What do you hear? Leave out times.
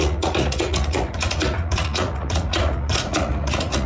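Hand-operated steel-frame bench press being worked down onto a coin ring folding die.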